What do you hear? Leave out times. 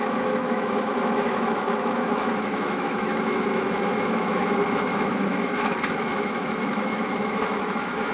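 Engine and road noise of a heavy vehicle heard inside its cab while driving, steady.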